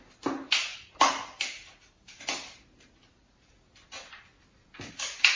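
Seedling potting soil being scooped and filled into the cut-off top of a plastic bottle: a string of short, irregular rustles and scrapes, several in quick succession near the end.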